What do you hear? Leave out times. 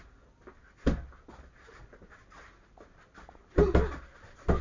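Gloved punches landing on a hand-held body bag: single dull thuds and short combinations.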